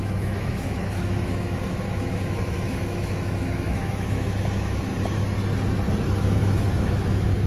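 Hino Profia heavy truck's diesel engine idling steadily, a low even drone.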